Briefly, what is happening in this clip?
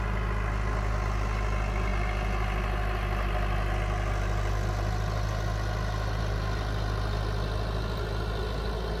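Heavy diesel engine of earthmoving machinery running steadily with a deep, even hum.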